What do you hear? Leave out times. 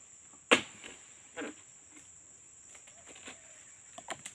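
Sharp snaps and knocks with rustling of dry oil palm fronds as a long-poled harvesting sickle works at the palm's crown, irregular and scattered. A steady high whine runs underneath.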